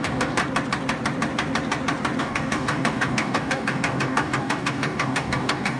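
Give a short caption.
V-bottom paper bag making machine running.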